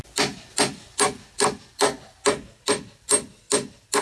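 Hammer driving a nail into a wooden board: nine even blows starting a moment in, about two and a half a second, each with a short metallic ring.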